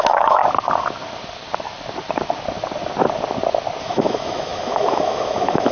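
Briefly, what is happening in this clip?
Muffled underwater gurgling and bubbling picked up by a camera submerged beside a front-crawl swimmer.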